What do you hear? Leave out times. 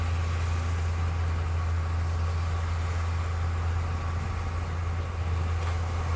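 Crawler bulldozer's diesel engine running under load as it pushes soil, a steady low drone.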